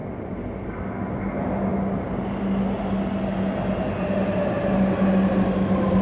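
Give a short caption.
Electric metro trains. One pulls out with its traction motors whining up in pitch, building to a loud running rumble as it passes.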